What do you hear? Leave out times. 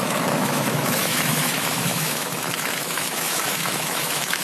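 Heavy rain pouring down steadily, with water splashing from a roof drain spout.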